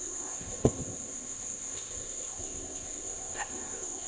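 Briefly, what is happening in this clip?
Steady high-pitched chorus of forest insects, with a few sharp clicks or knocks scattered through it.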